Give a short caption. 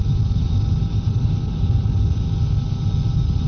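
Small helicopter in flight, heard inside the cabin: a steady low rumble from the engine and rotor.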